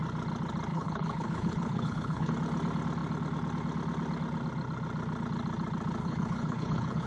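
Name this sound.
diesel engine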